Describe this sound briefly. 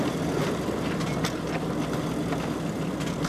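Vintage pick-up baler at work: its own engine runs steadily through the belt drive while the baler mechanism clatters.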